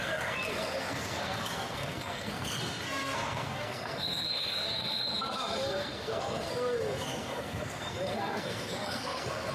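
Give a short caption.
Basketball game sounds in a large gym: a basketball bouncing on the hardwood floor and indistinct voices of players and spectators, with a few short high squeaks of sneakers on the court.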